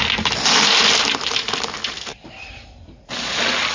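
Dry soya chunks rattling and clattering as they are poured from a bag into a large aluminium pot, in two surges that fade away over about two seconds. Near the end a steady rush of water starts pouring from a metal jug into the pot.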